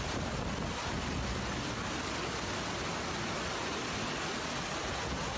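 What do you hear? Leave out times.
Muddy flash-flood torrent rushing through a street: a loud, steady rush of water.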